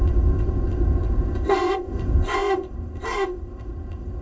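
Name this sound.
truck horn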